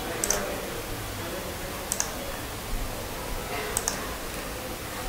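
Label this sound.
computer mouse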